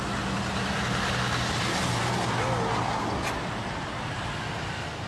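A large bus passes close by, its engine hum fading about two and a half seconds in, followed by a car and motorbikes passing over steady road traffic noise.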